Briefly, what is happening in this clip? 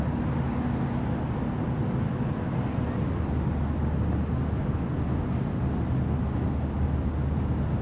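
Steady road traffic noise with a continuous low engine hum.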